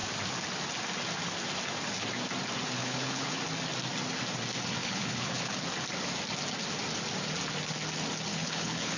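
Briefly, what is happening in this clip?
Heavy rain pouring down and splashing on hard surfaces, a steady loud hiss, with a low hum that comes and goes underneath.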